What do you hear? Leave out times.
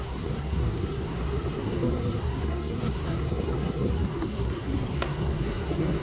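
Steady wind noise on a bicycle-mounted action camera's microphone, mixed with tyre and road noise from a road bike riding slowly uphill, with a few faint ticks.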